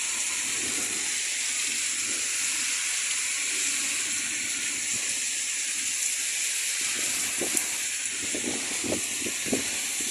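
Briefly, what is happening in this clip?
Heavy rain pouring down on a street, a steady hiss.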